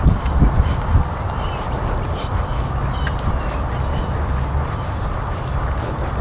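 Walking footsteps in sneakers on a gritty paved path, with a few heavier thuds in the first second and a steady low rumble of the phone being carried. Faint high insect chirping runs underneath.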